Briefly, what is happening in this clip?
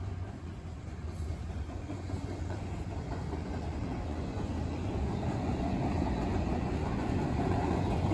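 A CSX mixed freight train rolling past close by: covered hoppers and tank cars go by on steel wheels, making a deep, steady running noise of wheels on rail.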